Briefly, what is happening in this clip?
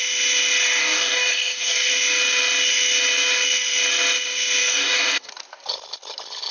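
Metal lathe running while a carbide insert tool turns a point on the centre of a small steel spur drive held in a collet chuck: a steady loud cutting hiss over several steady whining tones.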